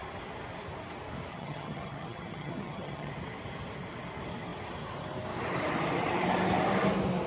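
Steady vehicle engine and traffic noise, with a louder rushing swell and a low hum that rises and fades over the last two seconds or so.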